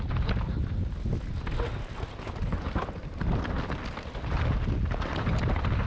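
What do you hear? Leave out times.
Mountain bike riding down a rough, rocky trail: heavy wind buffeting on the camera microphone, with frequent knocks and rattles from the bike and tyres over rough ground.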